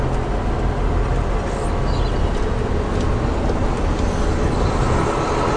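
Semi truck's diesel engine running as the truck moves slowly, heard from inside the cab: a steady, deep engine sound.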